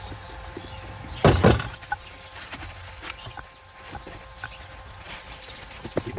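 One loud thump about a second in, then a few faint knocks, as slices of wholemeal bread are laid into a frying pan on a portable gas camping stove.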